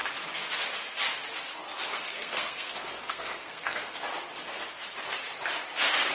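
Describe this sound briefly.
Irregular footsteps and rustling handling noise from someone walking down a stairwell while carrying the camera.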